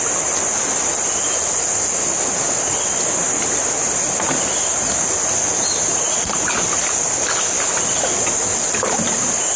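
Steady high-pitched insect chorus from the riverside forest, with a few light knocks from handling in the boat, the sharpest about six and a half seconds in.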